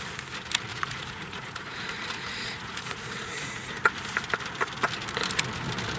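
Light rain pattering on the car's roof and windscreen, heard from inside the car: a faint steady hiss with scattered, irregular ticks of single drops.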